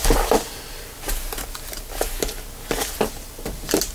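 Cardboard shipping case handled and turned in the hands: scattered light taps, knocks and scrapes of cardboard, several a second.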